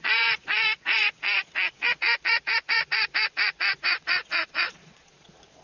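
Mallard duck call sounding a long string of about twenty quacks. The first few are drawn out and spaced wider, and the rest come shorter and quicker, calling to ducks in flight overhead.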